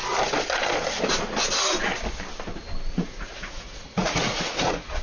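Plastic golf discs being handled and flipped through by hand: irregular rustling with light knocks and clicks, busiest in the first two seconds, with a sharper click about halfway through.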